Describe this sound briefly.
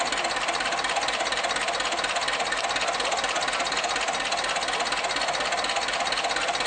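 Old Hanomag tractor engine idling steadily with a fast, even knocking beat.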